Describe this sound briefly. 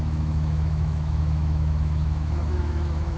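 Foraging bees buzzing.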